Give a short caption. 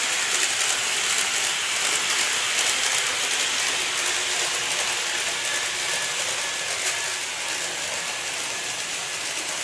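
N-gauge model electric trains running on layout track.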